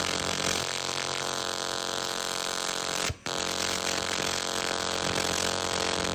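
AC TIG welding arc on aluminum, buzzing steadily with a hiss, with a brief cut-out about halfway through.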